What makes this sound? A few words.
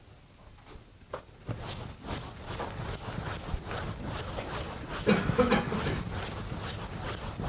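board rubbing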